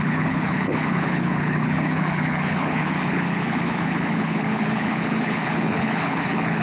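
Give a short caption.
Argo 8x8 amphibious ATV's engine running steadily at a constant pitch, with a few short swells in level now and then as the machine works in thick muck.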